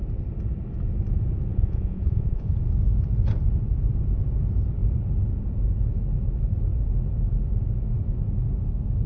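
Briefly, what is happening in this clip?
Steady low rumble of road and tyre noise inside the cabin of a Mercedes 220d 4MATIC driving on a snow-covered road.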